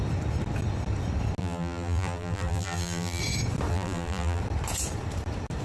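A metal palette knife and a plastic scraper clinking and scraping against a cake turntable and a tub of whipped cream while icing is smoothed, a few light clicks and a short scrape, the sharpest click about five seconds in, over a steady low hum.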